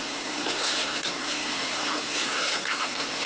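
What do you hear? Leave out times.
Small balsa plane shaving the edge of a thin clear plastic canopy.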